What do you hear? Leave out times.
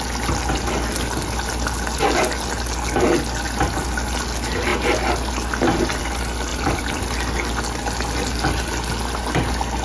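A spoon and a metal ladle knocking and scraping inside an enamel saucepan as chicken koftas are turned over in simmering curry gravy: scattered short clicks over a steady low hiss.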